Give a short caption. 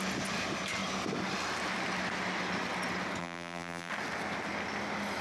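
Steady road-traffic noise, an even hiss with a low hum.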